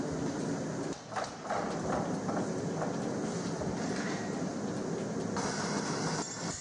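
Gas forge burner running with a loud, steady rush that eases about a second in, with a few metal clanks as a glowing steel bar is drawn out and handled with tongs.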